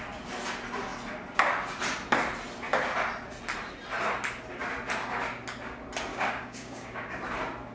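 Ping pong ball bouncing on hard surfaces, a string of sharp, irregular clicks about once or twice a second.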